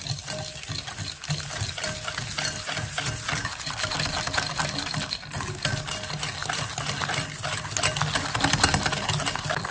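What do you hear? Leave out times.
Whisking in a mixing bowl.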